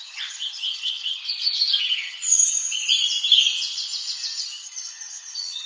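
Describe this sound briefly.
Songbirds singing in a forest.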